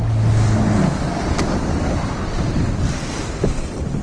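A small boat moving across open water: wind rushing on the microphone and water noise against the hull, with a low steady hum in the first second.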